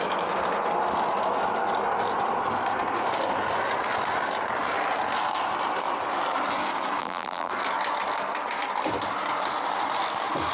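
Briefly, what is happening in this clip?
Brass O scale model of a Japanese National Railways C62 steam locomotive running along the track: a steady mechanical whirr of motor and gears with fast, fine clicking and rattling from the wheels on the rails.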